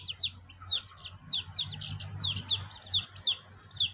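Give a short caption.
Young chicks peeping almost without pause.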